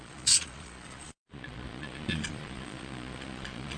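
Ratchet wrench clicking in two short strokes as it backs out the clutch pressure-plate bolts. The sound cuts off abruptly about one and a half seconds in, and after it there is a steady low hum with a few faint metallic clicks.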